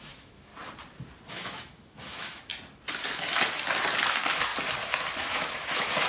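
Crumpled paper crinkling and rustling continuously as it is worked in the hand and tugged at by a puppy. The crinkling starts abruptly about three seconds in, after a few soft rustles.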